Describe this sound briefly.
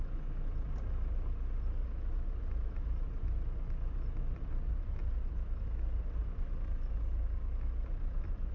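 Jeep 4x4 SUV driving slowly down a dirt off-road track: a steady low rumble of engine and tyres.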